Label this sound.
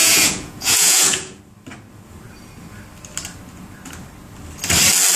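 cordless drill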